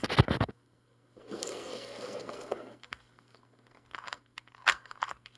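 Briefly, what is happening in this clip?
Plastic speed cubes being handled.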